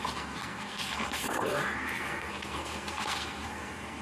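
Pages of a large hardcover book being turned by hand: a run of paper crackles and flaps with a brief swish, loudest about one and a half seconds in, and another flip near the end.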